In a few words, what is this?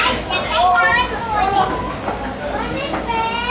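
children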